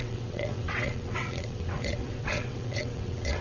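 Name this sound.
oil pump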